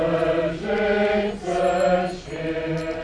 clervaux, procession walk
Outside on the town streets. A choir walking by at the Mother Gods Procession day.
Clervaux, Prozessionsweg
Draußen auf der Straße. Ein Chor geht vorbei am Tag der Muttergottesprozession. Aufgenommen von Pierre Obertin im Mai 2011.
Clervaux, procession
En extérieur, dans les rues de la ville. Une chorale marchant le jour de la procession de la Vierge. Enregistré par Pierre Obertin en mai 2011
Project - Klangraum Our - topographic field recordings, sound objects and social ambiences